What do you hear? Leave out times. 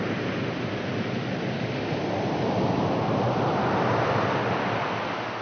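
Ocean surf washing in slow swells.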